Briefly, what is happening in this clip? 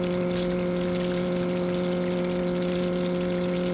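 Fish deep-frying in a large iron pan of hot oil: a steady sizzle and bubbling with scattered small pops, over a loud, steady machine hum.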